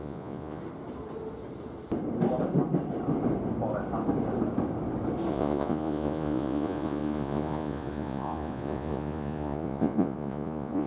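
Hankyu 7000-series electric train running through the station tracks, its wheels clattering over rail joints and points. The sound steps up louder about two seconds in.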